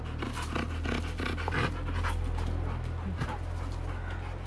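Rottweiler panting quickly and hard from exertion during a spring-pole workout, over a steady low rumble.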